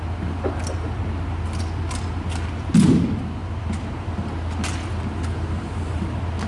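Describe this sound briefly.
Rifle drill handling: sharp slaps and clacks of hands striking rifle stocks and slings as the squad moves its rifles, scattered irregularly over a steady low hum.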